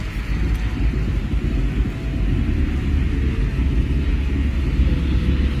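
Steady low rumble of a car being driven: road and engine noise heard from inside the moving car.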